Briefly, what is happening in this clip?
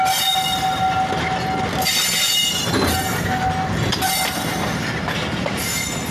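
Passenger train rolling slowly into a station, heard from an open carriage door: wheels clattering over rail joints and points with a steady rumble.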